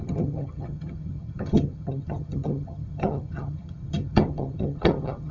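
Small irregular clicks and ticks of a steel nut driver turning and seating tiny brass nuts on the flange of a model steam injector, metal tapping on brass.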